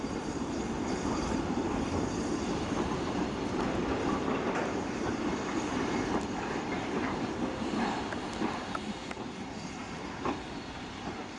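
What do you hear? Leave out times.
BR Standard steam locomotive hauling a train away from the station.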